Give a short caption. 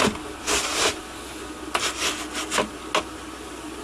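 Pleated blind on a camper-van window being unlatched and pushed up: soft rustling as it slides.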